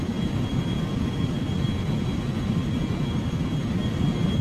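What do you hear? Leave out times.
Steady jet-engine rumble with a thin high whine, even throughout.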